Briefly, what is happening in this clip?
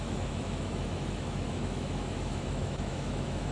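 A steady, low mechanical hum under a constant background noise, unchanging throughout.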